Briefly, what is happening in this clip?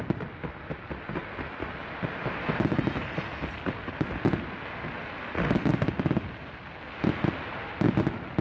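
Fireworks going off.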